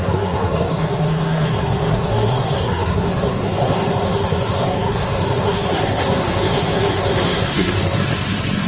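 Tow boat's engine running steadily at an even pitch.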